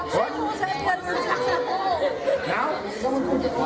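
Several people talking over one another in a large room: overlapping, indistinct chatter.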